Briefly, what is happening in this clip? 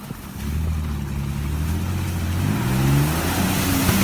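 Lifted compact pickup's engine running under load as it churns through a mud pit on big lugged mud tires.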